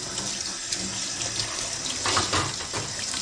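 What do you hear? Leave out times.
Kitchen tap running into a sink while dishes are washed by hand, with scattered knocks and clinks of dishes and utensils.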